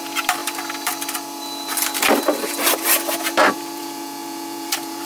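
A faint steady hum with scattered light knocks and clicks coming at irregular intervals.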